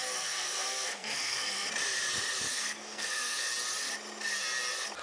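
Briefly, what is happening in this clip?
Angle grinder with a thin cut-off wheel cutting through a hardened steel saw blade: a steady grinding hiss that dips briefly a few times.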